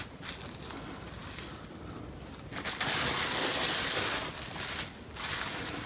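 Bubble wrap crinkling as it is folded back over wet felt and smoothed down by hand, louder in the second half.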